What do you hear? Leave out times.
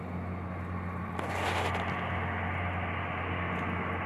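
Distant diesel heavy mining equipment (a hydraulic excavator and drill rig) running, a steady low drone.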